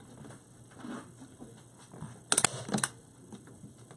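Staple gun shooting staples: sharp snaps, two close together about two and a half seconds in and a third about half a second later, with soft handling noise between.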